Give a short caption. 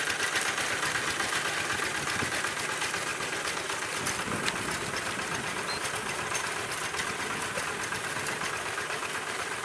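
Old Kubota hand tractor's single-cylinder diesel engine chugging steadily under load as it pulls through a flooded rice paddy.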